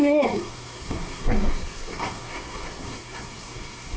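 Thuds and knocks on a wooden apartment door, one heavy thud about one and a half seconds in, louder than the rest, with lighter knocks around it. A person's voice ends about half a second in.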